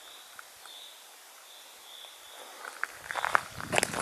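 Footsteps of a hiker walking on a forest path. They start about three seconds in and grow louder. Before them it is nearly quiet apart from a faint, repeated high chirping.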